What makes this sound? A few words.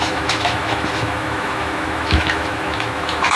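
cup handling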